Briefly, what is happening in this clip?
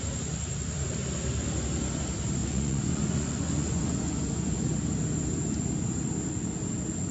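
Steady high-pitched insect trill, with a low continuous rumble beneath it.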